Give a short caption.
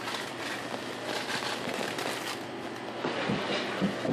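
Phone microphone muffled inside a trouser pocket during walking: cloth rustling and scraping against it over a steady background rumble.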